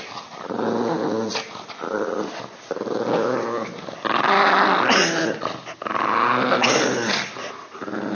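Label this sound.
dog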